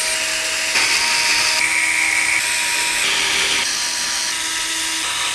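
Small electric screwdriver whirring steadily as it drives the motherboard's mounting screws into the case standoffs, its pitch shifting several times.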